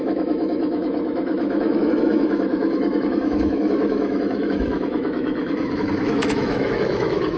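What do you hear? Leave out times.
1:10-scale RC crawler's electric motor and gear drive whining steadily under load, the pitch shifting with the throttle.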